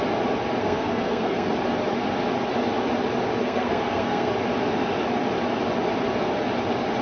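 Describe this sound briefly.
Steady background noise: an even hiss and hum with a few faint steady tones that do not change.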